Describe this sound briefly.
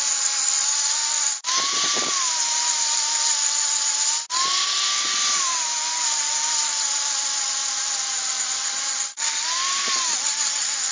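An electric power tool with an abrasive working the rusted shoe surface of a brake drum: a steady motor whine under a gritty high hiss.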